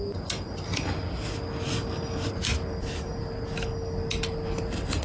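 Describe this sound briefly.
Utility knife cutting 2 mm vegetable-tanned leather on a cutting mat, partly along a metal ruler: faint scraping with scattered sharp clicks and taps.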